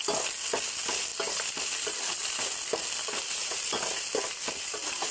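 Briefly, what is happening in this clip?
Garlic and lemongrass frying in an aluminium stockpot with a steady sizzle, stirred with a metal ladle that scrapes and clinks against the pot again and again.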